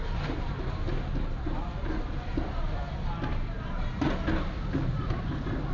家樂福內壢店, Zhongli Dist., Taoyuan City - At the entrance to the hypermarket
At the entrance to the hypermarket, Traffic sound, Footsteps